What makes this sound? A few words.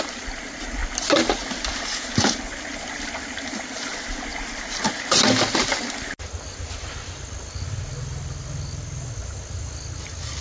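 knocks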